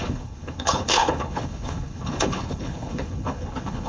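A few faint metallic clicks and scrapes as the ring terminals of two red wires are worked off a threaded stud on an electric range's terminal block.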